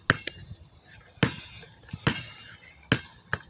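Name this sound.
basketball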